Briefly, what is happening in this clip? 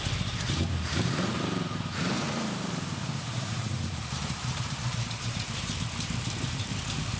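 1955 Chevy 210's small-block 400 V8 with headers and dual exhaust, revved repeatedly, its pitch climbing and falling again several times.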